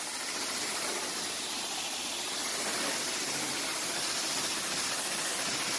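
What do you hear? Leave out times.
High-pressure water jet from a self-service car wash wand spraying a car's body.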